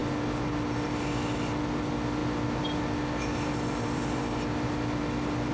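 Work Sharp tool sharpener running with a steady hum while a plane iron is pressed to its spinning abrasive disc, giving a scraping hiss twice in short passes.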